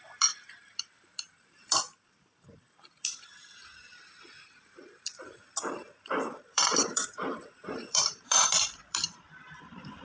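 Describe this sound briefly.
Metal spoon and fork clinking and scraping against a plate of rice, in scattered sharp clicks that come in quick clusters, with soft chewing sounds between them.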